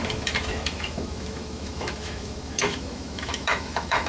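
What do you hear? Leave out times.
Hand tools and the plastic and metal parts of a CRT monitor being worked apart: wire cutters snipping among scattered sharp clicks and clatter.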